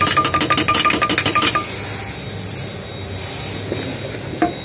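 Rapid run of metallic clicks with a ringing tone, a hand tool working against metal, stopping abruptly a little under two seconds in. After that, faint workshop noise and a single light click near the end.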